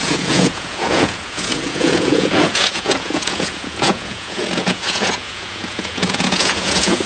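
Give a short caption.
Rustling of a heavy coat and handling noise on the phone's microphone, with scattered clicks and knocks as someone steps out through a door carrying a pot of just-boiled water.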